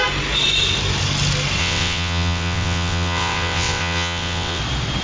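Street traffic with vehicle horns honking over a steady low hum: a short honk at the start, and another lasting about a second from roughly three and a half seconds in.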